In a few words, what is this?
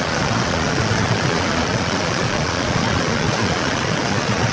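floodwater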